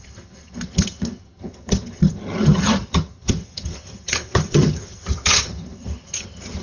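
A knife slitting the packing tape on a cardboard box, then the box's cardboard flaps being handled and pulled open: an irregular string of scrapes, rips and clicks, with a sharp knock a little before five seconds in.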